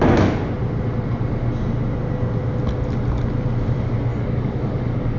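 Steady low hum of kitchen ventilation or machinery, with a brief clatter just after the start as a stainless steel saucepan holding a mesh strainer is set down on a steel worktable.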